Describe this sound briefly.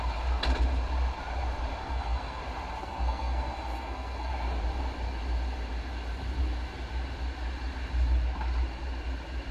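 Light rail train accelerating and running on track.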